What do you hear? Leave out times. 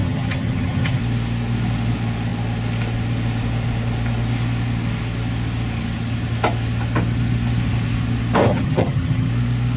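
Steady chorus of crickets trilling over a low steady hum, broken by a few sharp knocks from handling the wooden solar panel mount and its tilt hardware.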